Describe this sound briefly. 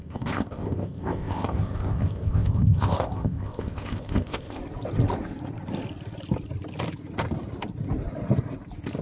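Irregular knocks and clinks of fish and a metal bucket being handled in the bottom of a small outrigger fishing boat, over a low uneven wash of water against the hull.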